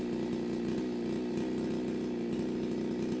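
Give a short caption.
A ported big-bore Husqvarna 372XP two-stroke chainsaw running steadily.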